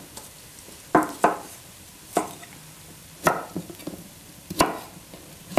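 Kitchen knife cutting through raw carrots onto a wooden chopping board: a crisp knock about once a second, some seven in all.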